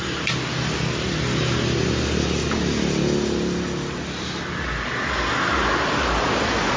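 A motor vehicle engine running, a steady low hum whose pitch shifts a little, with a single sharp click about half a second in.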